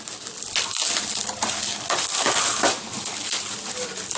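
Plastic parcel wrapping crinkling and crackling as it is handled and pulled open. The crackles are irregular, and the loudest comes about a second in.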